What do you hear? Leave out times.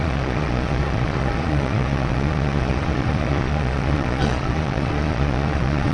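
Steady machine drone, a low hum with hiss above it that does not change.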